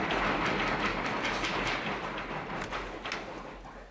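Audience applause, a dense patter of many hands, fading out near the end.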